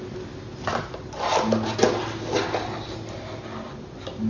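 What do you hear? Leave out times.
Cardboard baking soda box being handled and opened, with a metal teaspoon scraping inside it as a level teaspoon is measured out.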